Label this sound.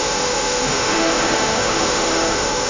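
airbrush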